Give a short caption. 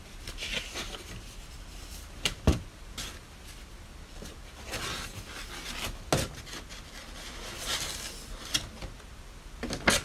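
Paper and card rustling in spells as a paper planner pad is handled and turned over.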